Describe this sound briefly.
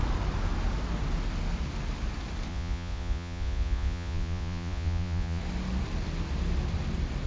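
Large ornamental fountains' jets splashing steadily into their stone basins, an even rushing hiss.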